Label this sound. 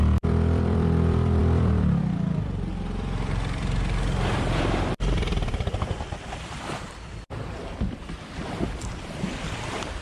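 outboard motor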